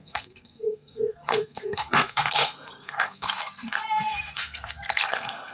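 Plastic back cover of a keypad mobile phone being pried off and its battery lifted out: a run of clicks, snaps and scrapes, loudest about two seconds in.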